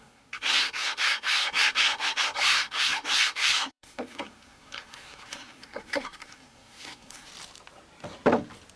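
Rapid back-and-forth sanding strokes of a hand-held block on a flat wooden panel, about four strokes a second, for some three seconds. After they stop come a few light knocks of wood, then one sharp wooden knock near the end as a plank is handled.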